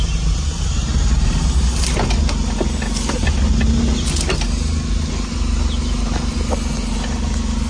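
Car engine running at low speed, heard from inside the cabin as a steady low hum, with a few light clicks between about one and a half and four seconds in.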